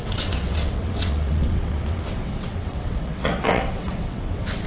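Scissors snipping through clear packing tape in a series of short, crisp cuts, followed by one louder scratchy sound about two-thirds of the way through.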